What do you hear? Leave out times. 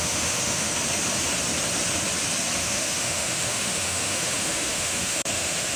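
Steady, high-pitched drone of summer insects.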